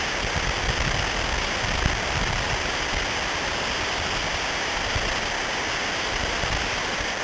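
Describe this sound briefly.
Wind blowing across the camera microphone: a steady hiss with low buffeting swells at several moments.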